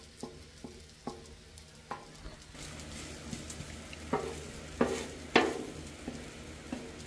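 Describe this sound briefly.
Food sizzling on a Blackstone flat-top griddle.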